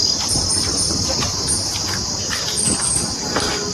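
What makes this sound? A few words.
insects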